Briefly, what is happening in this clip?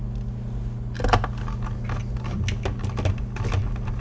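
Small screws being driven into a laptop's plastic bottom case with a precision screwdriver: a long run of light clicks and taps of the tool and screws against the plastic.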